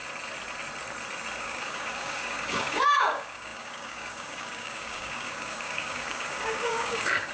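Bathroom tap running steadily into a sink, with a short click near the end.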